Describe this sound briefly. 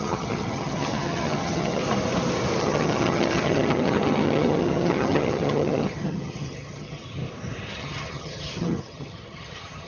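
Steam locomotive and its train passing at close range.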